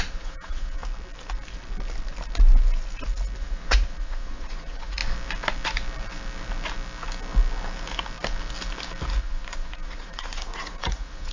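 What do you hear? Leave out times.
Clear plastic card sleeve crinkling and rustling as gloved hands slide trading cards out of it.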